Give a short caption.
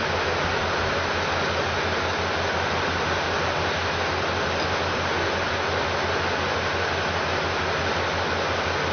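Limited express train running into the station over the rails, with a steady low hum and wheel noise.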